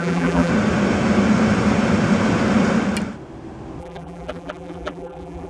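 Car climate-control blower fan running at a high setting, a steady rushing hiss with a low hum, that suddenly drops to a much quieter level about three seconds in as the fan speed is turned down. A few faint button clicks follow.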